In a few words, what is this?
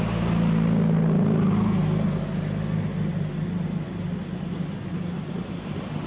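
vehicle engine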